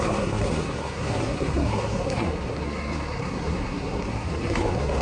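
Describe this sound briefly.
Heavy diesel engine running steadily at low revs, with scattered sharp knocks and clanks.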